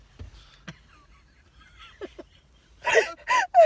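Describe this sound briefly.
A woman laughing hard to the point of tears, in two bouts.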